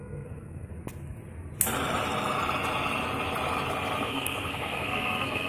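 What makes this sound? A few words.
water pump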